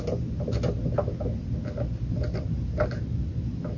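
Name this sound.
screwdriver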